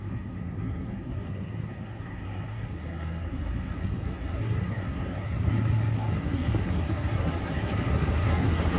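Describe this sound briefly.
A steady, low engine-like rumble that grows gradually louder.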